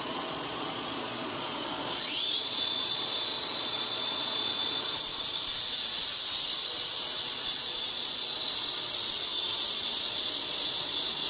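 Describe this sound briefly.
A shop vacuum runs with a steady rush.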